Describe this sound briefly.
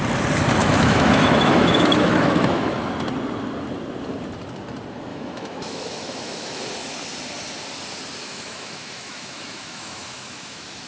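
A ride-on backyard miniature train passing close by.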